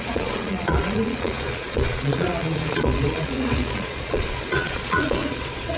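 Rice sizzling in a hot stainless steel pot while a wooden spatula stirs it, with the spatula scraping and knocking against the pot several times.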